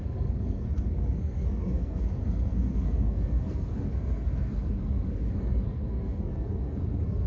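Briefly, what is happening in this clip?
Freight train cars rolling past on the rails.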